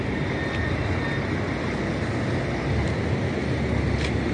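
Street traffic noise: a steady low rumble of vehicles on the road, with no single engine standing out.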